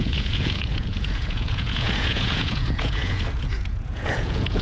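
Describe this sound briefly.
Heavy wind noise buffeting a handlebar-mounted action camera's microphone as a BMX bike is ridden at speed, with the tyres rolling over the track's packed dirt and asphalt berm.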